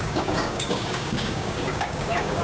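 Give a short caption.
Metal ladle scraping and clinking against a steel wok as noodles are stir-fried, with irregular sharp clanks over a steady frying sizzle.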